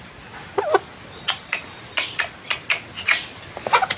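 White broiler chicken giving a few short calls, with a run of about seven sharp clicks, a few each second, through the middle.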